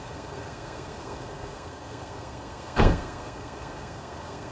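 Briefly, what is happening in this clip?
A car coming to a stop.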